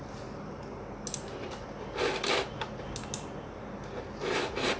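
A few light, sharp clicks from a computer keyboard and mouse. There are also two louder, short bursts of noise, about two and a quarter and four and a half seconds in.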